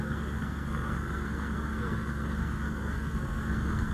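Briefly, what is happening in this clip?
A steady engine-like drone with a deep rumble.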